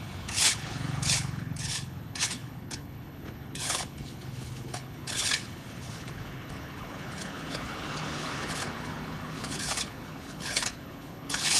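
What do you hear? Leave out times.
Hand tools scraping dirt and debris off a paved sidewalk.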